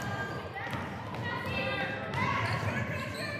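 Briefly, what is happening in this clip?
Basketball dribbled on a hardwood gym floor, the bounces mixed with indistinct voices of players and spectators, echoing in the large gym.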